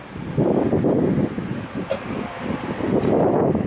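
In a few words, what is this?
wind noise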